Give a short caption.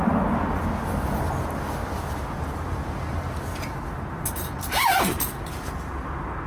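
Plastic sheeting of a pop-up shelter tent rustling and crinkling as its front is pulled shut.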